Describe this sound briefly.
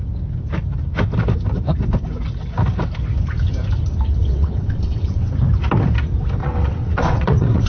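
Hands and tools working the old radiator loose in a BMW E46's engine bay.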